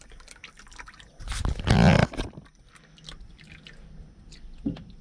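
A freshly removed, oil-filled spin-on oil filter being handled: small clicks and wet, dripping sounds as oil runs from it, with one louder thump about two seconds in.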